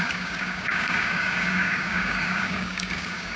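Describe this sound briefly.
Small sea waves lapping and washing around a wading angler's legs, with a few sharper splashes.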